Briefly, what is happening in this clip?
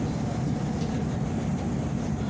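Vintage AB Standard subway train running along the tracks, heard from inside the car as a steady low rumble.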